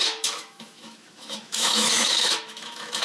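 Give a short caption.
Cordless drill turning a 7/8-inch step bit through the stainless steel wall of a beer keg, cutting with a steady high whine in several long runs separated by short pauses.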